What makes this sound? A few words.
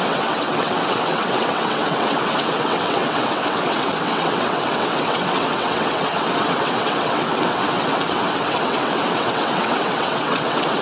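stream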